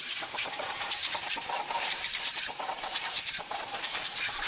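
Compressed-air blow gun hissing steadily as it blows out the cylinder bores and passages of a bare LS1 V8 block for its final clean before assembly.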